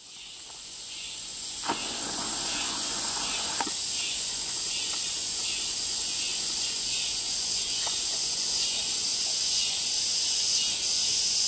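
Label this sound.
insects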